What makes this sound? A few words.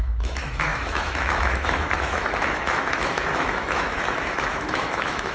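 applause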